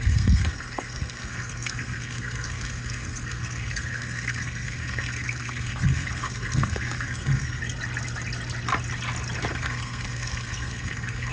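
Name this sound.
water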